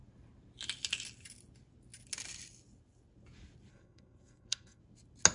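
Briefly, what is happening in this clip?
A spoon stirring and scraping thick chilli-paste seasoning in a glass bowl, faint and sparse.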